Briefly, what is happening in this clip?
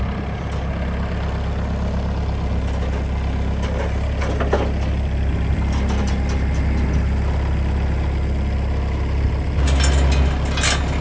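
Kubota compact tractor's diesel engine running steadily, with a few sharp metallic clanks.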